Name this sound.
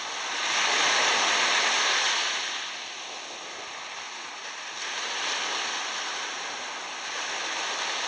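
waves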